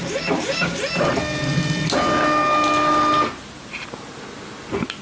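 Stepper motors of a 3D printer used as a pen plotter whining as the head moves: first a quick run of short rising chirps, then a steady held tone from a fast straight travel move. The motors stop abruptly about three and a half seconds in, leaving a few faint clicks and a soft knock.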